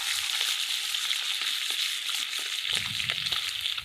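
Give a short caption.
Slices of beef tongue frying in hot fat in a wide steel pan.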